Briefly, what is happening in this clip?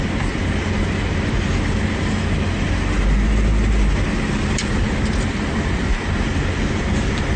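Mitsubishi vehicle heard from inside the cabin while driving slowly on a sandy dirt track: a steady low engine and tyre rumble with scattered small knocks and rattles.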